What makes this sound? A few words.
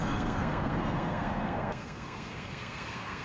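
jet engine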